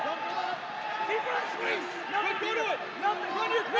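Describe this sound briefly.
Many overlapping voices of spectators and coaches in a large tournament hall, with a few sharp thuds.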